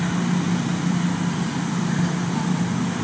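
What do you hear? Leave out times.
Steady low hum over an even background noise, like a distant running engine or traffic, with no distinct events.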